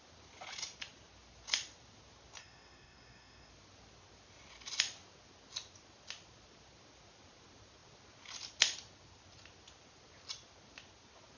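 Scissors snipping a dog's fur: faint, short snips, single or in small clusters, every second or two at an uneven pace, with the loudest about eight and a half seconds in.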